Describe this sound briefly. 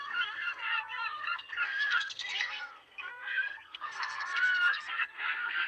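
A flock of birds calling: many short, rising and falling cries overlapping one another without a break.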